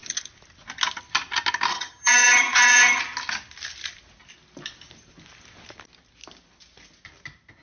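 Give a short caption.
Fire alarm horn sounding during a test of the system.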